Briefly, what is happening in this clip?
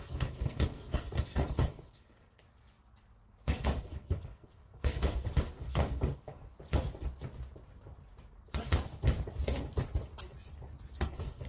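Boxing gloves punching an Everlast Powercore freestanding bag in combinations.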